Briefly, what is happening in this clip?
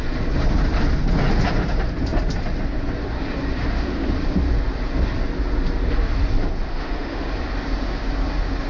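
City bus driving, its engine and road noise making a continuous low rumble.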